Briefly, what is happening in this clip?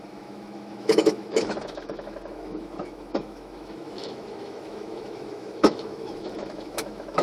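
1988 GMC one-ton pickup heard from inside the cab while driving: its small-block V8 running under road noise that builds gradually, with sharp knocks and rattles from the loose cab, including the driver's door.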